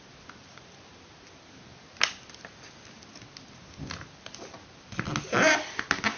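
A sheet of paper being folded in half and handled on a tabletop: a sharp tap about two seconds in, then louder rustling and creasing of the paper near the end.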